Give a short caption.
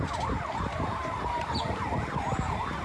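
Emergency vehicle siren wailing, its pitch slowly rising and falling over and over, over the steady noise of motorbikes and traffic.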